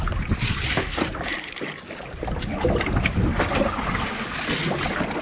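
Boat under way at sea, with wind buffeting the microphone in uneven gusts over a low rumble of water and hull. The noise eases off briefly about a second in.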